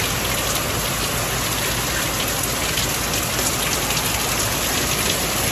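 Heavy rain pouring down steadily, an even hiss of rain on surfaces.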